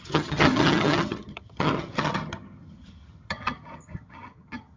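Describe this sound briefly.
Bursts of quick scraping strokes: sandpaper worked on a blower motor's shaft, with knocks against the sheet-metal blower housing. The shaft is being cleaned so the blower wheel's hub can slide off it.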